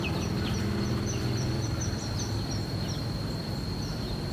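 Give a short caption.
Outdoor ambience.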